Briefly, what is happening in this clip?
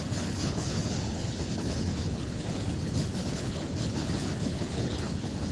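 Open-top steel freight wagons rolling past at close range: a loud, steady rumble and rattle of wheels on rails, with faint repeated wheel clicks.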